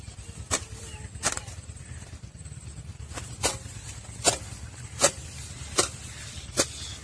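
Hand hoe (kahi) chopping into dry, hard soil in steady strokes, about nine sharp thuds spaced less than a second apart, with a pause of about two seconds partway through. The strikes are raising an earth ridge around a sapling to hold water.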